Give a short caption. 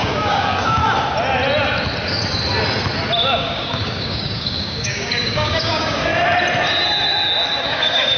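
Live basketball game in a reverberant gymnasium: the ball bouncing on the hardwood floor and players calling out to each other, with a couple of brief high squeaks.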